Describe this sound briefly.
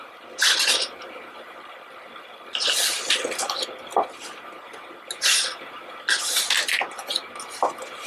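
Pages of a thick photo book turned by hand.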